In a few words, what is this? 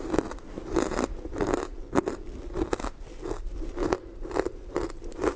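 ice eating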